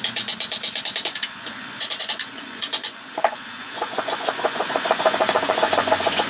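Steel hand chisel scraping over the wood of a carved toy car in rapid short strokes, about ten a second, with a pause in the middle broken by two brief scrapes. A steadier run of quick strokes starts again about four seconds in.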